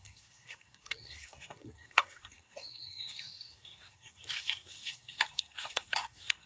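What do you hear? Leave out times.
Long-tailed macaques with infants: scattered faint crackles and rustles, like dry leaves being moved.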